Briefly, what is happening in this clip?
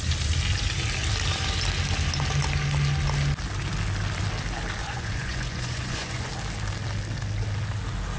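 Fried eggplant slices sizzling and bubbling in a fish-sauce, garlic and chili sauce in a nonstick frying pan, with utensils stirring. Two sharp taps on the pan come later on.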